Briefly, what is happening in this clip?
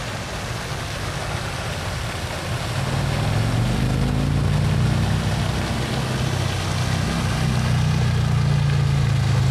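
A steady rushing noise, like water or rain, under the low hum of an engine running.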